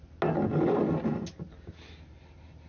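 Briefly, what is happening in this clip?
Glass rum bottle and tumbler being handled.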